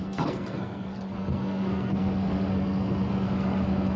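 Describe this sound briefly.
A steady, low, even-pitched machine hum, like an engine or motor running.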